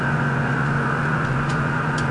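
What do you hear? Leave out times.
Small water-circulation pump running steadily, pushing water through tubing into the tank: an even hum with a higher whine on top.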